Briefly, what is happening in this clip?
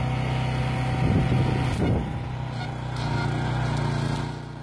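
Kovo EW240G engine-driven welding generator's engine running steadily under load, with the crackling sizzle of a 7018 stick-electrode arc welding at 240 A DC.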